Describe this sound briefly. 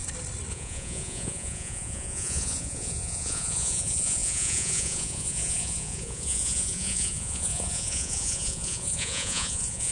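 A narrow jet of water from a hose spray nozzle hissing steadily as it hits wet soil in a planting bag, washing the soil away.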